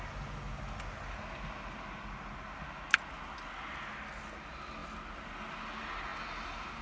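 Steady low vehicle rumble inside a car's cabin, with one sharp click about two and a half seconds in.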